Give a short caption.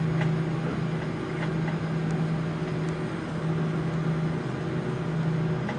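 Cabin noise of an Airbus A340-300 taxiing: a steady hum from its four CFM56 engines at idle, with a low tone that throbs on and off.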